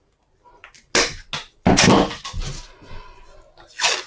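Bypass secateurs cutting through a willow rod: a sharp crack about a second in, then a second, louder crack with a short clatter a second later, followed by a few light knocks.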